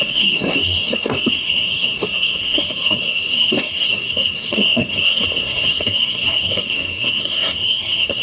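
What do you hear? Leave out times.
Crickets chirping steadily in a fast, even pulsing trill.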